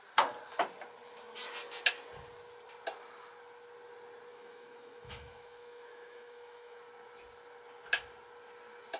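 Scattered light clicks and knocks of handling inside an open gas furnace cabinet, over a faint steady hum that comes in with a click about half a second in.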